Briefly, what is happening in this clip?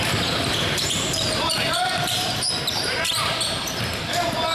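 Basketball bouncing on a hardwood gym floor, with voices of players and onlookers echoing in a large gym hall.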